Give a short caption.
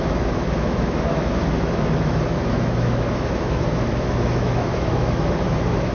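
Boat engine running at a steady cruise while the boat moves along the river: an even, low drone with a faint hum.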